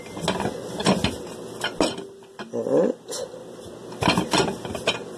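Light knocks and clatter of a wooden rolling pin and kitchen things on a countertop as bread dough is rolled out, with a sharper knock about two seconds in.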